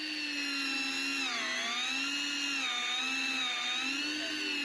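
Daiwa electric deep-drop reel's motor whining loudly as it winds in line with a fish on. Its pitch dips and recovers every second or so as the load on the line changes, with the deepest dip about one and a half seconds in.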